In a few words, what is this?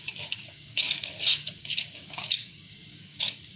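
hands shaping food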